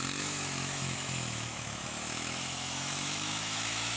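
Small dirt bike engine running while being ridden. Its pitch dips about one and a half seconds in, then holds steady and climbs a little near the end.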